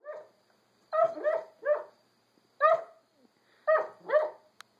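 Merle Great Dane puppy barking in its sleep while dreaming: seven short barks in irregular clusters, each dropping in pitch.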